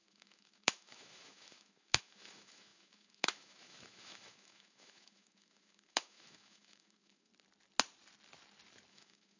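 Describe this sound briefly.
Plastic bubble wrap being twisted and squeezed between the fingers.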